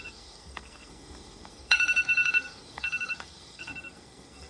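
iPad alarm going off: short groups of rapid high-pitched beeps, loudest about two seconds in, stopping near the end as the alarm is silenced.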